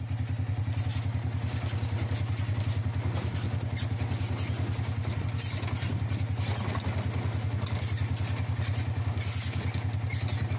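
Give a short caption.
Polaris side-by-side's engine running at a steady, unchanging speed on a rutted dirt track, with scattered knocks and rattles from the bumpy ride.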